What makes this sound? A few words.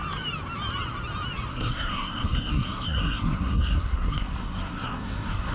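bird flock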